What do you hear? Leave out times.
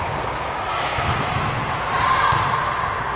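Volleyball being played in a gym: a steady murmur of players' voices and calls, with repeated sharp knocks of the ball being struck and bouncing on the court.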